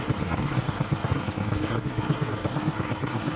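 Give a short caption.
Long-tail boat engine running steadily with a fast, even pulsing beat.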